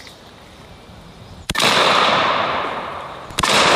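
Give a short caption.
Zeus big-bore pre-charged air rifle with a .58 calibre barrel firing a 24-gauge buckshot shell.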